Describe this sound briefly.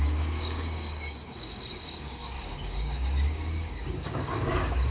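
Heavy diesel earthmoving machinery at work.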